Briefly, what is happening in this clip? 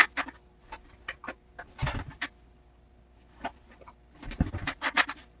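A dog's paws and nails stepping and shifting on a plastic step platform and inflatable spiked balance discs.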